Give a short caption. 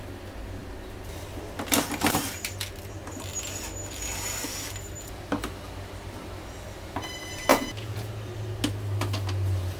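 Wooden rails and a plastic egg-turning tray being handled and slid into an incubator's aluminium-lined chamber: scattered knocks and clicks with a short scraping stretch, over a steady low hum.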